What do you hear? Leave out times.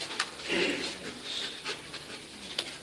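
A scent-detection dog panting and sniffing in short, irregular bursts as it works close along the chairs, searching for bed bug scent.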